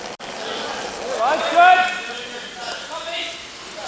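A curler's shout on the ice, a short cry that rises in pitch and peaks about two seconds in, followed by a fainter call near the end.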